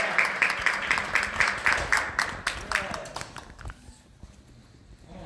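A congregation clapping together in a steady rhythm, about three claps a second, dying away about three and a half seconds in, with a few voices calling out over it.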